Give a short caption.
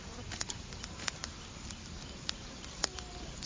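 Charcoal fire crackling, with sharp, irregular pops throughout.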